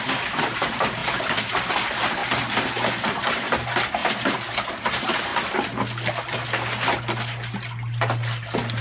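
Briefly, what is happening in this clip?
A Vizsla puppy splashing and stamping about in a hard plastic paddling pool, the water sloshing and splattering continuously in irregular bursts.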